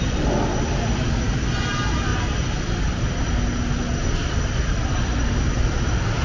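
Steady low rumble of city street traffic, with brief faint voices of passers-by about one and a half seconds in.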